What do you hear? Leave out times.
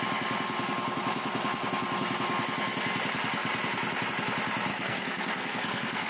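Quincy QR 325 reciprocating air-compressor pump, belt-driven by a 5 hp single-phase GE electric motor, running steadily with a rapid, even pulsing as it builds tank pressure.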